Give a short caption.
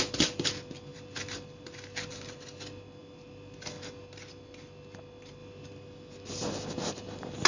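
Kitchen knife cutting and scraping raw pumpkin by hand over a ceramic plate: scattered sharp clicks and taps, with two runs of rapid ticking.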